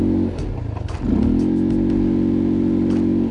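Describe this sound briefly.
Quad ATV engine revving again and again as the throttle is opened and let off.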